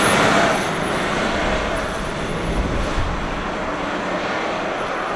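Ineos Grenadier 4x4 pulling away from a junction and driving off down the road, with steady engine and tyre noise.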